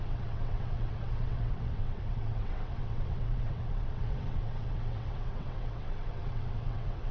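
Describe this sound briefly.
Jaguar XFR's supercharged V8 idling in a garage.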